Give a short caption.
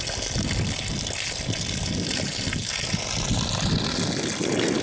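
A steady stream of water pouring from a fountain pipe and splashing into a livestock watering trough and onto stones.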